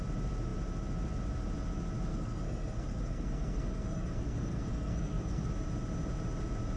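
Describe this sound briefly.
Helicopter in flight: a steady, unchanging rotor and engine drone with a constant high whine over it.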